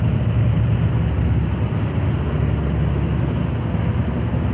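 Dive boat's engine running steadily under way, with a steady rush of wind and water.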